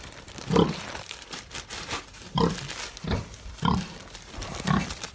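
A livestock animal grunting in short bursts, about five times, spaced irregularly.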